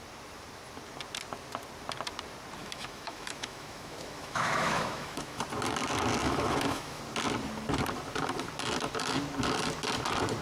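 A few people clapping: scattered claps at first, then a dense spell of applause about four and a half seconds in that comes in a few bursts and dies away near the end.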